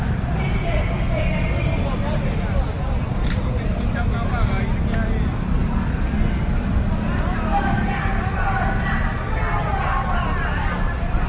Zhongxiao E. Rd., Taipei City - Occupied Executive Yuan
Student activism, Walking through the site in protest, People and students occupied the Executive Yuan